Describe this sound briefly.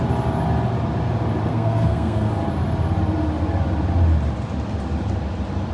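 Cabin sound of a 2023 New Flyer Xcelsior XD40 city bus under way: its Cummins L9 diesel engine drones low and steady, with a few sharp clicks and rattles.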